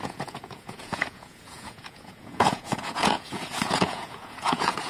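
A cardboard toy box is handled and turned over, giving scattered short taps and scrapes. The loudest come in the second half.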